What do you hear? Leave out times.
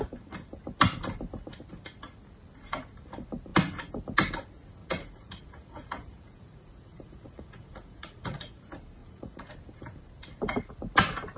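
Lock-picking hooks working the levers inside a Mottura 52771 lever mortise lock: faint, irregular metallic clicks and ticks in scattered clusters.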